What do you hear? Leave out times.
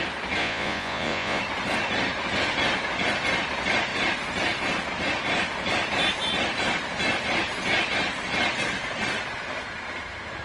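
Sealdah–Bikaner AC Duronto Express passing at high speed on electric traction.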